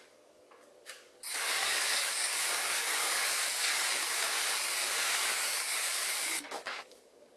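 Zuvi Halo hair dryer running: a steady airy hiss that starts suddenly about one and a half seconds in and cuts off abruptly about five seconds later.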